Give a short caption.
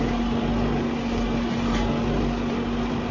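Huddig 960C6 backhoe loader running with its boom-mounted hydraulic brush cutter spinning, a steady hum under frequent sharp cracks and ticks as the blades chop roadside brush and saplings.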